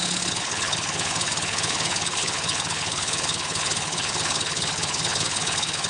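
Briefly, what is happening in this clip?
The motor of a homemade toy tractor running steadily as it drives.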